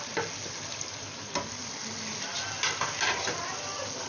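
Chicken and potato masala sizzling in a metal wok while a wooden spatula stirs it, with four sharp knocks and scrapes against the pan, the loudest two about three seconds in.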